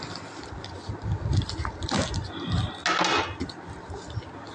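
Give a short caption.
A knife cutting and scraping through packing tape and cardboard on a sealed box, with irregular clicks, scrapes and short tearing rasps of tape.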